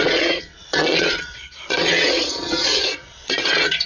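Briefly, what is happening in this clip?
A metal spatula scraping around the inside of an oiled iron wok: four strokes, each starting with a sharp clink against the pan and trailing into a short scrape.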